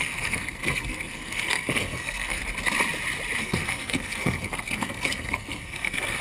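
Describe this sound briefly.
Water sloshing and splashing between a plastic sit-on-top kayak and the side of a boat, with irregular knocks as the kayak bumps and is handled against the hull.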